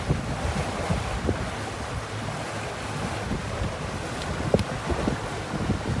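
Wind buffeting the microphone over the rush of water past a slow-moving electric gondola boat, whose motor makes no sound of its own. A couple of sharp clicks come about four and a half seconds in.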